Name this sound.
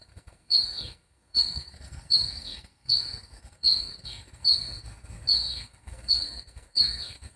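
bird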